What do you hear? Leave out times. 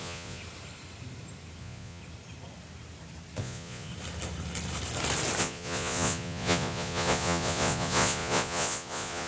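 Plastic packaging crinkling and rustling as cloth dish towels are handled and bagged.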